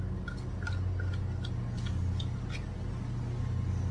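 A spatula clinking and scraping against the inside of a glass measuring cup as caramel sauce is scraped out: a quick run of light ringing taps, about three a second, that fade out about two and a half seconds in. A steady low hum runs underneath.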